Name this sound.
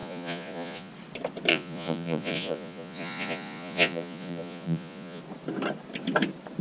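hand tools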